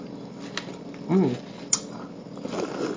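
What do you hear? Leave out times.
Biting and chewing corn on the cob: a few sharp crisp bites and mouth sounds.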